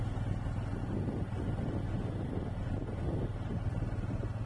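Engine and road noise of a moving vehicle: a steady low drone with wind rumbling on the microphone. The drone drops away near the end.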